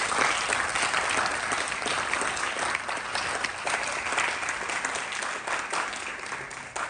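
Audience applauding: many hands clapping steadily, then tapering off near the end.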